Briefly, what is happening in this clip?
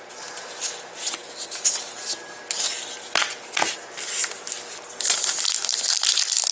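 Foil wrappers of Panini Contenders hockey-card packs crinkling and rustling as cards are handled, with scattered sharp clicks.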